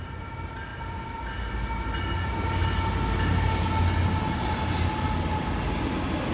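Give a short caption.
Freight train passing.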